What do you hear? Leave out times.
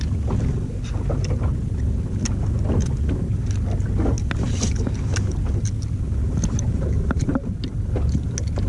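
Wind buffeting a GoPro microphone on a small boat at sea: a steady low rumble, with scattered small clicks and knocks from handling the fishing line and gear.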